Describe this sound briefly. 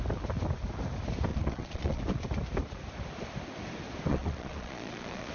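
Heavy typhoon-driven surf breaking and surging up a sand beach, with strong wind gusting on the microphone.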